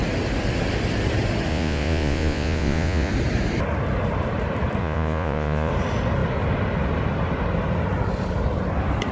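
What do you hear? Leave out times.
Steady rushing of a large waterfall, mixed with wind rumbling on the microphone.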